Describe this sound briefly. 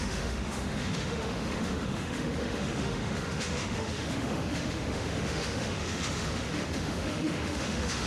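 Freight train flatcars loaded with steel pipe rolling past: a steady rumble of wheels on rail, with occasional clicks as the wheels pass over the track.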